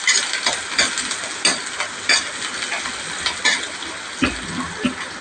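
Chopped onions and dried red chillies sizzling in hot oil in a kadai, stirred with a steel ladle that scrapes and clicks against the pan about once a second, with one heavier knock near the end. The onions are being sautéed toward golden brown.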